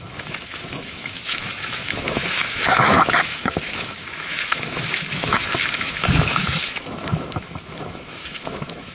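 Footsteps and rustling as a hiker pushes through dry brush and forest litter, with many small snaps and clicks of twigs and branches brushing against clothing and the camera; the loudest rustle comes about two and a half seconds in.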